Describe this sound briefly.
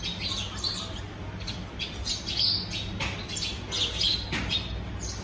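Several sparrows chirping: many short, high chirps coming in irregular clusters, over a low steady hum.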